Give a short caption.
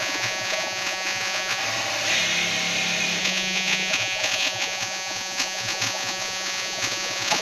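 Water-cooled circular stone saw running steadily, its diamond blade cutting through a slab of black marble.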